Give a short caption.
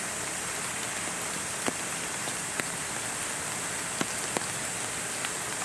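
Steady rain falling, with scattered drops ticking sharply now and then.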